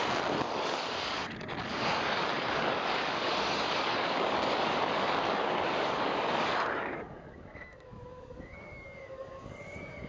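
Airflow buffeting the camera microphone of a tandem paraglider in flight: a loud, steady rush of wind that dips briefly about one and a half seconds in and drops off sharply about three-quarters of the way through. A quieter air rush with a faint wavering tone is left after the drop.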